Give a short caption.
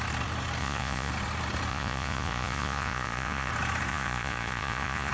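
A motor running steadily without change: a low, even hum with a fainter whine above it.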